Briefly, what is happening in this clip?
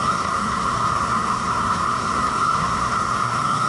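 A thin, crisp chocolate sandwich cookie (Oreo Thins) being bitten and chewed.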